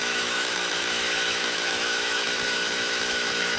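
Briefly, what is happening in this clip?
Dalot corded rotary hammer drill hammer-drilling into a concrete slab, its motor and hammer mechanism running steadily under load.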